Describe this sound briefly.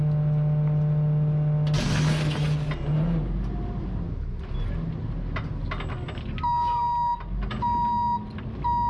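Rear-loader garbage truck's engine idling with a steady hum.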